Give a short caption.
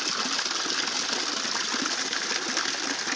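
Small spring-fed waterfall trickling off a rock ledge and splashing steadily into a shallow rock pool.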